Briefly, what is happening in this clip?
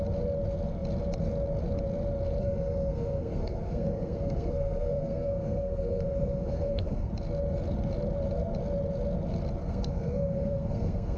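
Steady wind rumble on the camera microphone with a constant mid-pitched whine from the ride, moving at about 15 to 17 mph.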